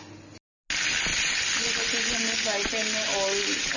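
Pre-boiled beef chops frying in hot oil in a non-stick pan: a loud, steady sizzle that starts abruptly about a second in, after a brief click.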